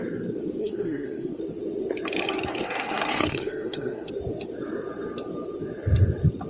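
Big-pit carp reel's clutch clicking as line is pulled from the spool: a rapid run of clicks about two seconds in, then single ticks roughly every half second, with a few low handling thumps near the end.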